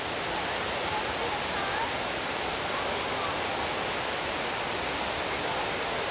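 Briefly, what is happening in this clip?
A large waterfall pouring down a rock face in heavy rainy-season flow, making a steady full rush of water.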